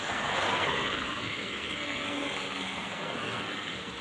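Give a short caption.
Steady rushing noise of riding a bicycle at speed, air and tyres on the asphalt.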